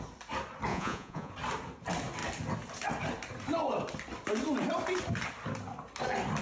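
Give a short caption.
Two dogs making play noises while they wrestle with a man on the floor, with scuffling and a man's voice mixed in.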